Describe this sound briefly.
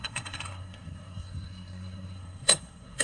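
Tableware clinking as food is served.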